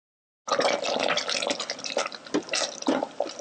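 Tomato gravy bubbling and popping as it simmers on low sauté in an Instant Pot inner pot, with irregular small pops and splutters. The sound starts about half a second in, after total silence.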